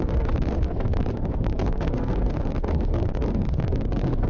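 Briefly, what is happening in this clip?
Strong wind and rain battering the microphone of a camera mounted outside the moving Dominator 3 storm-chasing vehicle: a loud, unbroken rush of wind noise full of crackles.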